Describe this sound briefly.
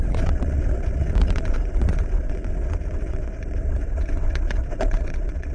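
Rumble and wind buffeting on a mountain bike camera's microphone as the bike rides a rough forest singletrack, with frequent knocks and rattles from the bumpy ground.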